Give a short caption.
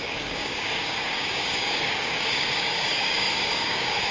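Eurofighter Typhoon jets' twin EJ200 turbofan engines running: steady jet engine noise with a high turbine whine on top.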